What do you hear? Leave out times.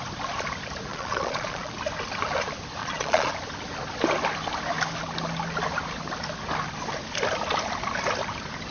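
Small waves of lake water lapping and trickling against the shore, in a steady stream of small irregular splashes.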